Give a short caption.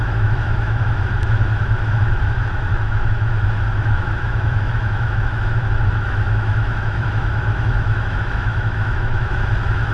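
Steady rumble of a car driving at road speed on asphalt: wind and tyre noise with the engine underneath, picked up by a camera mounted on the car.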